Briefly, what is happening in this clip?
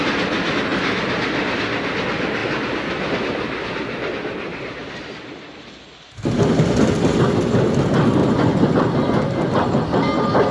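Model train, a NYC Hudson steam locomotive model pulling passenger cars, rolling along the layout's track with a steady rumble and the clickety-clack of its wheels on the rails.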